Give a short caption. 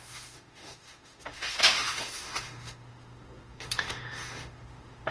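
Glossy pages of a large paperback catalog being turned by hand: soft papery swishes and rustles, several times with quiet gaps between.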